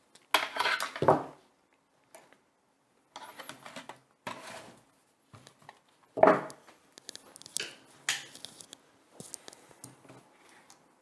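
Pliers working on electrical wire, and small tool and plastic parts being handled on a table. The sound is an irregular run of clicks, clinks and rustles, loudest about half a second in and again midway.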